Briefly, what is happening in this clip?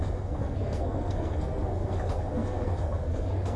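Wind buffeting the microphone in a steady low rumble, mixed with sea water washing among the concrete tetrapods of a breakwater, with scattered light clicks.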